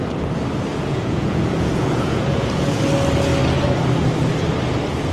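Rainy city street: vehicle engines running in steady traffic over a constant hiss of rain and wet road.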